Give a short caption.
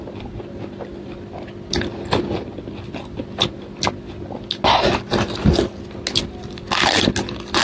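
Close-miked eating.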